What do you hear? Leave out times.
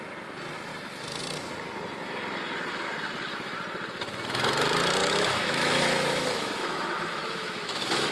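Small engine of a motorized drift trike revving up and down through a corner, getting louder as it passes close by.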